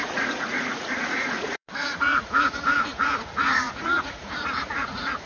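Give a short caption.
A flock of domestic ducks quacking together without a break.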